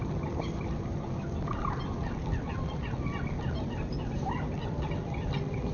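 Many quick bird chirps, each short and falling in pitch, repeating and overlapping throughout, over steady rain noise.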